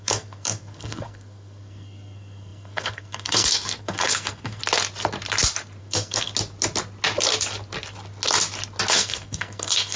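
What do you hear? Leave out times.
Thick green slime squeezed, pressed and folded by hand, giving irregular clusters of sharp crackling pops and clicks.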